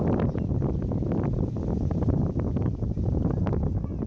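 Wind buffeting the phone's microphone, a loud steady low rumble, with many short crackles scattered over it.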